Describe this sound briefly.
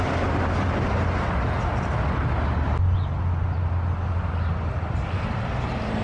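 Heavy diesel trucks driving past one after another, engines running under tyre and road noise.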